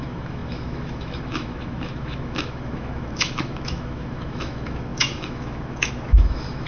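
Chewing a mouthful of veggie burger, with scattered moist mouth clicks. A single dull low thump about six and a half seconds in.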